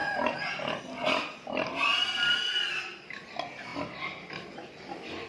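Domestic pig grunting, with a high, drawn-out squeal about two seconds in, then quieter grunts.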